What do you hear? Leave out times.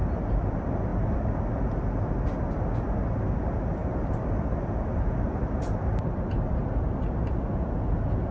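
Steady in-flight cabin noise of an Airbus A350-1000 airliner at cruise.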